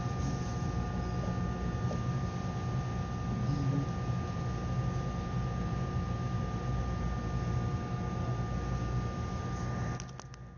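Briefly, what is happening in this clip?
Steady running sound inside a moving Arrow III electric multiple-unit railcar: a low rumble under a constant high hum.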